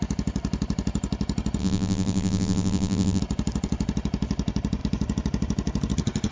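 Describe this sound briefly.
Jawa 42's single-cylinder engine idling through its stock twin exhausts with the dB-killer caps removed and the dB killers set for maximum loudness, with no catalytic converter.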